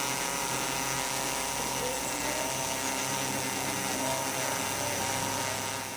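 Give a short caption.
Mikrokopter L4-ME quadcopter hovering on GPS position hold, its four brushless motors and propellers making a steady, many-toned whine and buzz.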